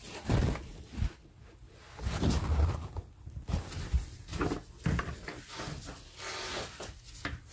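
Paper towel patting and rubbing over raw pork ribs to dry them: soft, irregular rustling and dabbing strokes.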